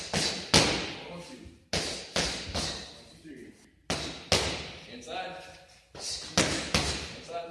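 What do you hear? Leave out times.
Punches and kicks striking focus mitts: sharp smacks coming in quick bursts of several strikes at a time, with short pauses between combinations.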